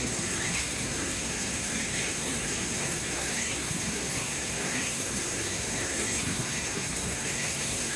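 Steady outdoor insect chorus: a continuous high-pitched chirring, with short rising chirps repeating about once a second.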